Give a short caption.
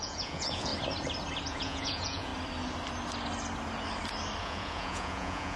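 An EMD SD40-2 diesel locomotive approaching a grade crossing, blowing its multi-note air horn.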